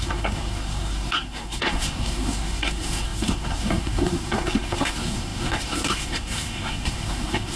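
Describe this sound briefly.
Cardstock being creased along its score lines with a plastic bone folder: light scattered taps, clicks and rubbing of the tool and hands on the card and table.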